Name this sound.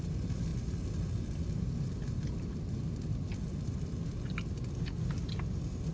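cat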